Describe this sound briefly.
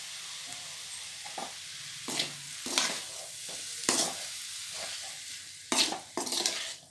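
Boiled goat intestine pieces sizzling in hot oil and masala in an aluminium kadai, while a metal spatula scrapes and clanks against the pan as they are stirred.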